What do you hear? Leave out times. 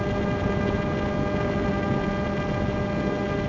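Small multirotor drone's motors and propellers humming steadily at one constant pitch, with a rushing noise underneath, heard from the camera carried on the drone.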